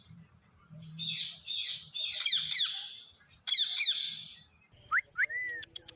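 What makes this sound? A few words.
parakeet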